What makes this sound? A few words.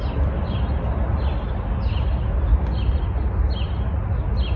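bird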